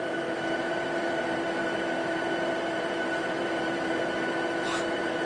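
Steady cabin noise inside a Boeing 737-700 Business Jet: an even rushing of air with a constant low hum and fainter higher tones. A brief soft sound comes about four and a half seconds in.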